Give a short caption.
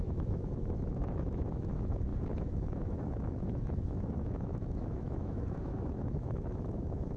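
Strong wind buffeting the microphone: a loud, steady, low rumbling noise.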